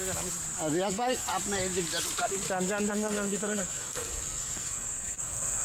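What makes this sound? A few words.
insects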